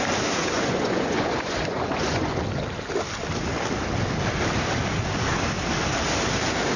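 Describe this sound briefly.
Small waves washing onto a beach, with wind buffeting the microphone.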